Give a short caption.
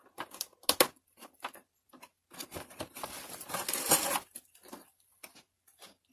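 Cardboard advent-calendar door pushed open and a small plastic bag crinkled and torn open to unpack a toy: several separate bursts of rustling and crackling with quiet pauses between.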